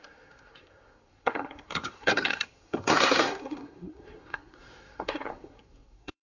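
Metal clinks and knocks as the arbor nut, washer and old blade come off a circular saw and are set down on a plywood table: a few sharp knocks about one to two seconds in, then a louder, longer clatter about two and a half seconds in, then lighter clicks. The sound cuts out completely about half a second before the end.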